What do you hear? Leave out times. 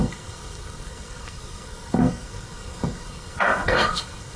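Scattered soft knocks and light clinks of dishes being handled on a table as peeled bananas are picked off a small plate and laid into a hollowed-out sponge cake on a ceramic plate.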